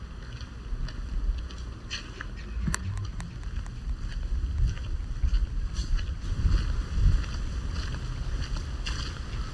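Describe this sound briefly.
Wind buffeting the microphone of a handheld camera.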